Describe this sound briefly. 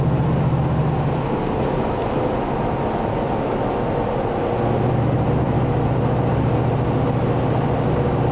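V8 pickup truck with an aftermarket true-dual exhaust cruising at highway speed, about 1700 rpm, heard from inside the cab: a steady low exhaust drone.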